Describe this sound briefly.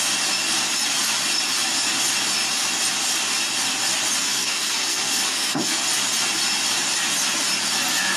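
Coffee-Tech FZ-94 lab drum roaster running mid-roast: a steady rushing noise of its fan and the coffee beans tumbling in the rotating drum.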